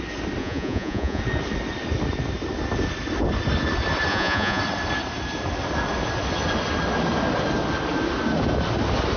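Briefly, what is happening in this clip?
Jet airliner engines passing, with a thin whine that slowly falls in pitch as the aircraft goes by. Wind gusts buffet the microphone under it.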